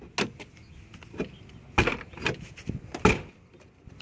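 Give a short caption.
Chevy S10 pickup's driver door being worked by hand: a string of irregular clunks, knocks and latch clicks as the door is swung and pushed against its striker. The door sags on worn hinge pins and bushings.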